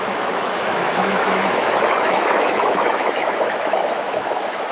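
Creek water running over rocks: a steady, loud rush of flowing water.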